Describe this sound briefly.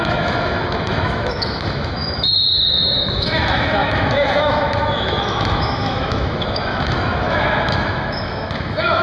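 Basketball being dribbled on a hardwood gym floor during play, with players' voices and calls ringing through the hall.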